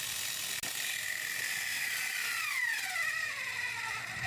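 Zeus 3.6-volt cordless screwdriver running under load as it drives a large screw into plywood: a steady high whine, with a second tone dropping in pitch from about two seconds in as the motor slows. The motor is struggling and cannot drive the screw fully home.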